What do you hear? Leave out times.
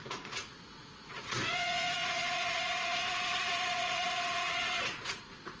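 Internal floppy drive of a Compaq LTE Elite 4/50CX laptop straining to read a disk.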